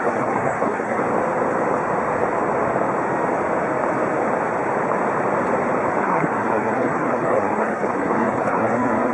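Steady rushing of the flooded Elbe's fast-flowing floodwater, an even noise with no breaks; a low steady hum joins near the end.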